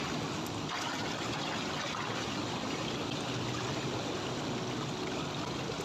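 Swimming-pool water lapping and trickling close by, with a short splash about a second in as a person goes into the pool.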